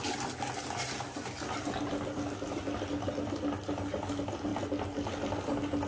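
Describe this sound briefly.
Metal meat grinder turning, wet mush squelching as it is forced through the holes of the cutting plate, over a steady hum.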